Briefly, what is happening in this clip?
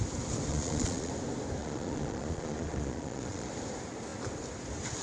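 Ocean surf washing steadily onto the beach, with wind gusting irregularly on the microphone.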